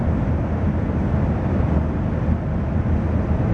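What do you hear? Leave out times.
Interior running noise of a Shinkansen bullet train at speed.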